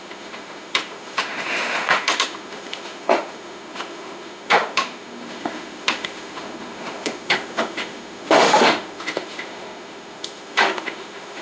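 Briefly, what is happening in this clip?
Irregular metallic clicks and knocks as flexible armored cable and its connector are handled and fitted into a boiler control box. A faint steady low hum sits underneath.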